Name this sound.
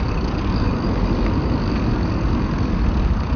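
wind noise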